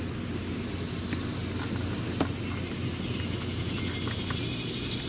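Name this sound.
insect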